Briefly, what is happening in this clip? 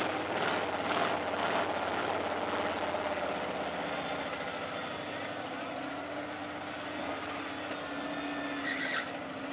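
Mud-bogging buggy's engine running hard under load as its big tires churn through deep mud, throwing mud.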